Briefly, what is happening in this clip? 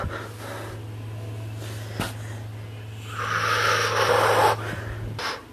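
A person's breath.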